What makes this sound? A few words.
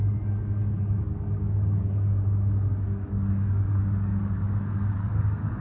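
car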